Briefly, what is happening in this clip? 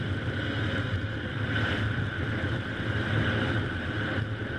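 Car driving on wet pavement: steady tyre and road noise with wind rushing over a low, outside-mounted camera.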